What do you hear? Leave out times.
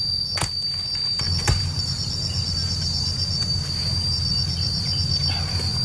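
Insects keep up a steady high-pitched drone with pulsing chirps. Over it come scattered sharp knocks.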